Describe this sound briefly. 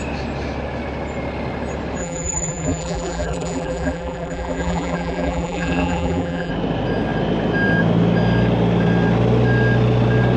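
Kenworth T800 end dump semi backing up.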